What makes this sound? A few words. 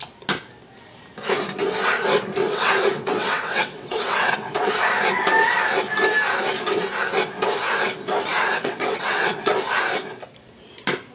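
stirring ladle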